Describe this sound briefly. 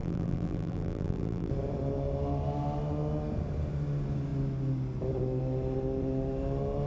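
Kawasaki ZX-6R 636's inline-four engine running under way, its pitch sagging and climbing again with the throttle.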